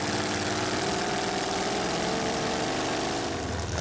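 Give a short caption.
Lifted mud-bog pickup truck's engine revving hard as it churns through deep mud.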